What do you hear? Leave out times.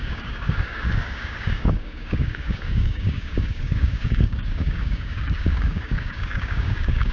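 Mountain bike riding fast on dry dirt singletrack: tyres rolling over loose dirt and gravel, and the bike knocking and rattling over bumps, with low wind rumble on the microphone.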